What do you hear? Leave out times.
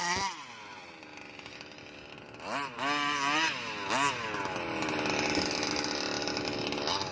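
Small two-stroke gas engine of a 1/5-scale Rovan Baja RC buggy running on a freshly overhauled carburetor. It holds steady.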